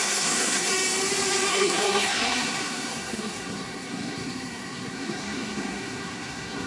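Parrot Bebop quadcopter's propellers whining at a steady pitch, which drops to a quieter, softer whir about two and a half seconds in.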